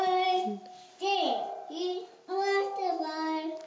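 A toddler singing held notes into a toy microphone in about four short phrases with brief pauses between them; no clear words.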